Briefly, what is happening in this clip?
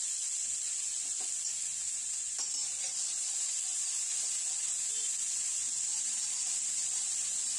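Pieces of mutton fat frying in a hot kadai with a steady loud sizzle, while a spatula clinks and scrapes as it stirs them with potato pieces.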